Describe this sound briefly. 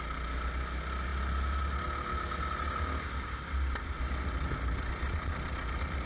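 Go-kart engine heard from an onboard camera on the kart, its pitch rising repeatedly as it accelerates out of corners and falling back between.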